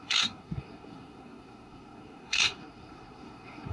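Realme Narzo 50 smartphone's camera shutter sound, played twice about two seconds apart as two photos are taken.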